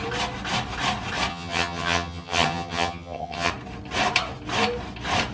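Vegetables being grated by hand on a grater, with steady back-and-forth strokes at about three a second.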